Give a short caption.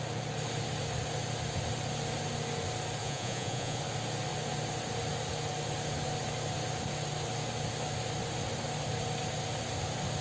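Steady electric fan motor hum with a constant high whine.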